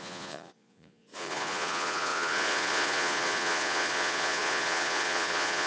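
Janome sewing machine stitching at a steady speed, stopping about half a second in. After a short pause a louder machine, an overlocker feeding fabric, runs steadily with a slightly rising whine, then cuts off abruptly near the end.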